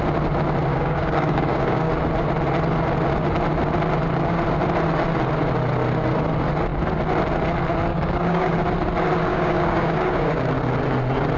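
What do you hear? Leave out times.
Phantom quadcopter's motors and propellers buzzing loudly and steadily, picked up close by the action camera mounted on the drone.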